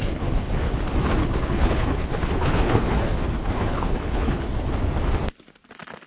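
Strong wind buffeting a tent, heard from inside: a loud, deep rushing rumble of gusts on the tent and microphone that cuts off abruptly near the end.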